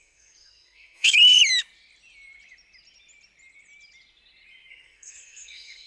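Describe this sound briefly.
Assorted bird calls in separate bursts with quiet gaps: a high chirp early.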